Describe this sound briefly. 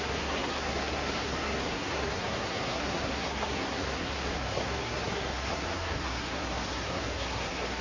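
Creek water running over rocks: a steady rush of flowing water.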